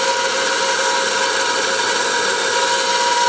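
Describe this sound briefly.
Drill press running with a steady whine while a twist bit cuts into steel plate.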